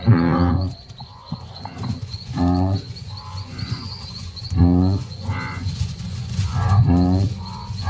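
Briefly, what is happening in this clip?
A wildebeest herd calling at night.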